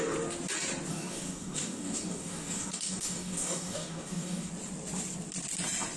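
Scattered light clinks and knocks from a steel milk pail being carried, along with footsteps on concrete, over a steady low hum.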